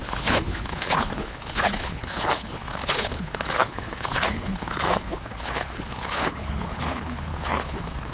berlin hbf, approaching - berlin hbf, approaching by feet, snow
05.01.2009 19:30, approaching main station by feet, snow, -10°
Hauptbahnhof, 5 January, 19:30